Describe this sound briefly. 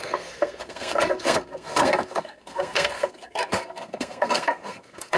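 Hands handling the sheet-metal body of a 1909 Hoover Model O vacuum cleaner.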